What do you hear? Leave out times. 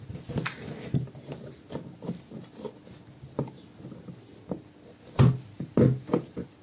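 Pliers and hands working on a Classic Mini's cast-iron brake master cylinder: scattered clicks, scrapes and knocks of metal tools on the part.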